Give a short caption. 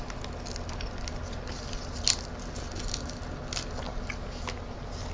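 Close-miked chewing of grilled catfish.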